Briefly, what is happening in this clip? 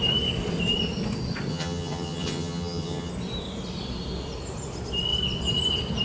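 Songbirds singing.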